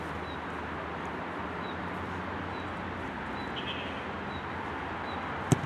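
Steady outdoor background noise, broken near the end by one sharp thud of a football being kicked.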